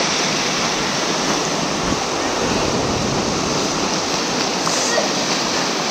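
Small surf waves washing up a flat sandy beach: a steady, even rush of breaking water, with some wind on the microphone.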